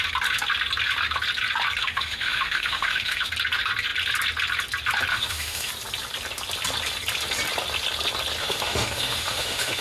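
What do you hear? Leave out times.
Eggplant pieces deep-frying in hot oil in a wok.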